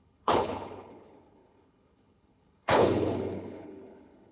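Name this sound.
rifle gunshot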